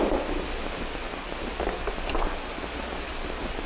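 A few brief clicks and knocks of plastic anatomical-model parts being handled and taken apart, over the steady low hum and hiss of an old film soundtrack.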